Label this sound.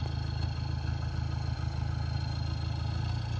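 pickup truck engine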